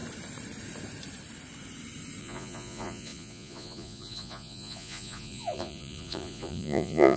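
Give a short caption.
Dog barking and whining in short bursts, with a few sharp knocks in between, over a steady background hiss.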